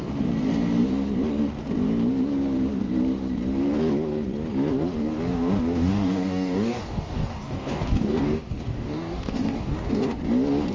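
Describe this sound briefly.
Enduro dirt bike engine heard on board as it is ridden over a trail, revving up and down over and over with the throttle, its pitch constantly rising and falling.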